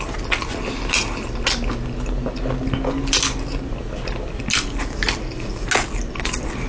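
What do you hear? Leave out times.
A person chewing and biting White Castle slider burgers and French fries close to the microphone: irregular mouth smacks and clicks.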